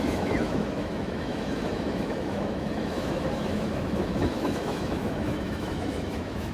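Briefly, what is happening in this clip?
Freight cars of a passing train rolling by: a steady rumble of steel wheels on rail with clickety-clack over the rail joints.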